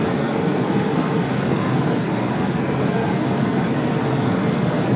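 Steady rushing noise of air on an Airbus A321 flight deck in flight on approach: slipstream and air-conditioning hiss, with a faint steady hum and a few light ticks.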